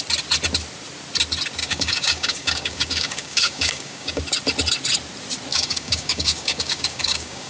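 Sharpie fine-point marker writing on paper: a run of faint, quick scratching strokes of the felt tip on the page, with short pauses between words.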